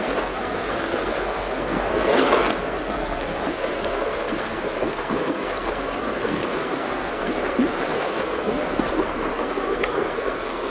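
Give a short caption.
Small, shallow stream running over a stony bed: a steady rush of flowing water.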